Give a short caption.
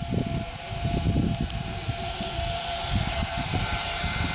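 Blade 250 CFX electric model helicopter's motor and rotors running with a steady high whine as it hovers.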